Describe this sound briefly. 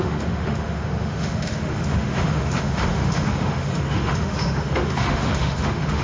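Kobelco excavator's diesel engine running steadily, with scattered clanks and knocks of the steel bucket against rock.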